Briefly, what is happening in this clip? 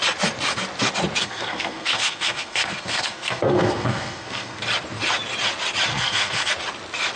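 Greensand being broken out of a wooden molding flask around a freshly poured aluminum casting: damp sand scraping, crumbling and rasping, with the wooden frame rubbing and knocking.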